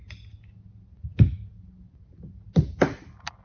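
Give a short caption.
Screwdriver working the small cover screws out of an outboard engine's mechanical fuel pump: scattered metal clicks and knocks.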